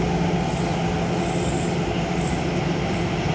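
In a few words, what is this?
machine hum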